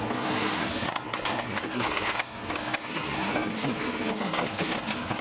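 A struggle in a car's back seat: a rapid, irregular run of knocks, bumps and rustling from about a second in, over steady background noise.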